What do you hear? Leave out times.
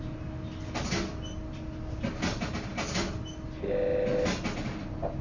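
Inside a Golden Dragon XML6105JHEVG5C6 plug-in hybrid city bus running between stops: steady drive noise with a constant hum.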